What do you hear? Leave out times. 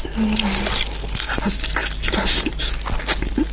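Close-miked chewing of soft braised pork rib meat: a steady run of short wet mouth clicks and smacks.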